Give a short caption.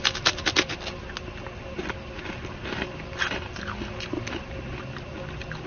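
Crunchy Umaibo corn puff stick being bitten and chewed.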